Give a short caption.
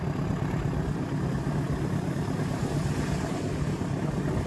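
GE CC203 diesel-electric locomotive's V8 diesel engine running hard under load as the train climbs a mountain grade.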